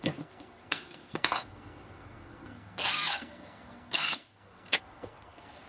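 Cordless drill/driver driving into a plywood board, the motor running in several short spurts, with a few loud bursts about three, four and five seconds in.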